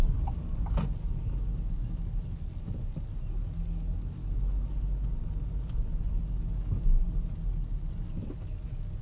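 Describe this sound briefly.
Pickup truck driving, heard from inside the cab: a steady low road and engine rumble.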